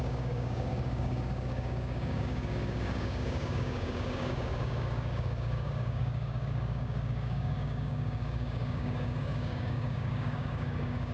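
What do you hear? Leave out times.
A diesel engine running with a steady, even low hum as a commuter train pulls out past the platform.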